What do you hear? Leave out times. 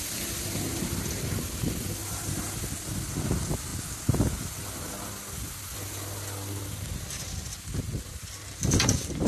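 Wind blowing on the microphone as a steady hiss, with a faint low steady hum underneath.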